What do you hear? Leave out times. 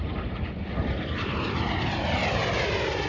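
Jet noise from US Navy Blue Angels F/A-18 fighters flying overhead, swelling and fading as the jets pass one after another.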